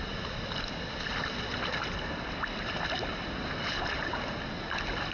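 Running river water, with short splashes and light clicks as a fish measuring mat is dipped and moved about in the shallows to wet it.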